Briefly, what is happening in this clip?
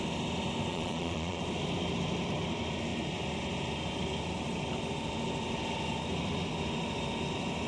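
Hydraulic excavator's diesel engine running steadily at close range.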